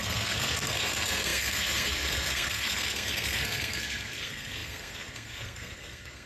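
American Flyer S-gauge toy steam locomotive and freight cars rolling past close by, a rattling rumble of metal wheels on the track and the motor running. It is loudest a second or so in and fades as the caboose goes by.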